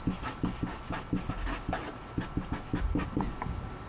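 Black felt-tip marker writing capital letters on paper: faint, quick, irregular scratching strokes.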